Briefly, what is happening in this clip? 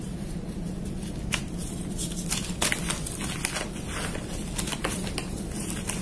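Fingers crushing soft reformed gym chalk chunks into powder: a steady stream of irregular crisp crunches and crumbling.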